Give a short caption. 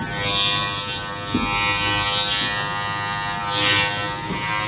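Electric hair clipper buzzing steadily as it cuts hair at the side of the head.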